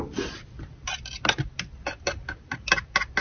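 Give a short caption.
A metal spoon clinking and scraping inside a small tin can of sauce.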